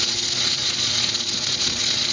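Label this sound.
welding arc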